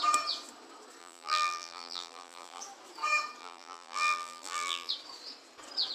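Birds calling over and over, about once a second: short pitched calls mixed with high, quick downward chirps.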